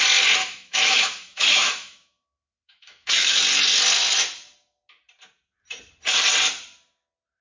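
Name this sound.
power tool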